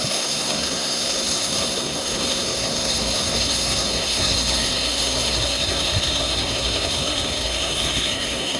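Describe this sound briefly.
Bowl gouge cutting the outside of a spinning maple bowl on a wood lathe: a steady scraping hiss of shavings over the lathe's running hum.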